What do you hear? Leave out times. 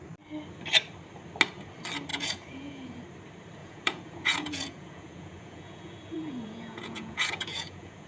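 Stirring in a stainless steel pot.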